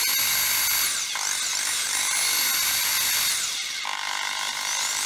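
Corded Makita 110 V, 400 W impact driver spinning free with no load. Its motor whine climbs to full speed, holds, then drops as the trigger is eased, about three times, showing off its variable-speed trigger.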